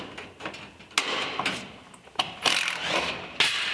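Thin sheet-metal trim scraping and rattling against a steel ceiling panel as it is handled overhead, in several rough, irregular bursts.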